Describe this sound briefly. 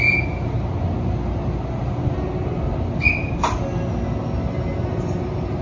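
Shin-Keisei N800-series electric train standing at the platform, its equipment giving a steady low hum.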